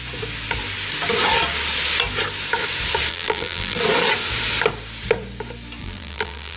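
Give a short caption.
Minced meat frying in hot oil in an aluminium pot, sizzling as it is stirred and tossed with chopsticks and a metal ladle.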